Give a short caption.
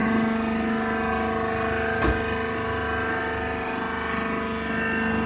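Hydraulic baler's electric motor and pump running steadily, a constant hum with a strong low tone.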